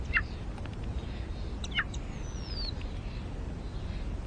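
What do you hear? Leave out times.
Garden birds calling: a scatter of short chirps and quick whistled sweeps.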